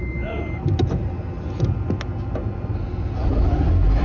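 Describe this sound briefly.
Car engine revved repeatedly by pumping the accelerator pedal, heard from inside the cabin.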